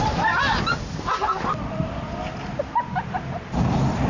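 A person giving short high-pitched squeals and cries while tumbling inside a rolling zorb ball, over a steady rumble of the ball rolling.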